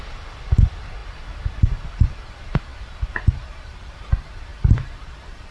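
Great spotted woodpecker pecking at a hanging bird feeder: about nine dull, irregularly spaced knocks.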